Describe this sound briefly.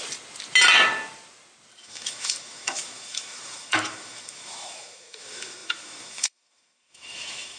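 Thin sheet metal handled on a wooden workbench.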